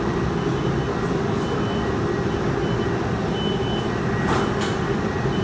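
Inside a moving streetcar: the steady running noise of the car rolling along, with a faint high tone that cuts in and out. Two short clicks come about four seconds in.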